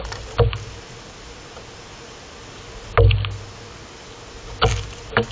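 Western gull pecking at birdseed on a railing right at the camera: irregular hard knocks of its bill, the loudest about three seconds in.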